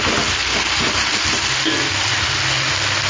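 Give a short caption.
Shredded cabbage, carrot and green beans sizzling in a hot wok, with a metal spatula scraping and tossing them at irregular strokes.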